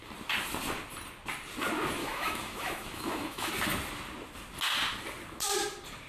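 Nylon skate bags and plastic packaging being handled and opened: rustling with several short, sharp noisy bursts, the loudest about four and a half seconds in.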